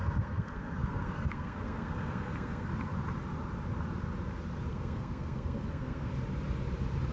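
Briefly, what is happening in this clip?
A Norfolk Southern freight train's diesel locomotive approaching, its engine and wheels on the rails making a steady low rumble.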